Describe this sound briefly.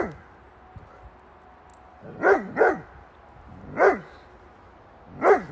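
Curly Coated Retriever barking at the costumed 'ghost' of a temperament test: about nine loud barks, several in quick pairs, each dropping in pitch.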